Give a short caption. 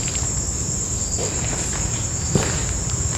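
Insect chorus: a steady, unbroken high-pitched trill, with a few faint taps.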